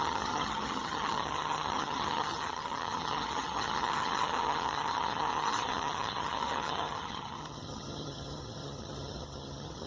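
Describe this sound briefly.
Busscar coach's diesel engine running steadily as the coach manoeuvres slowly.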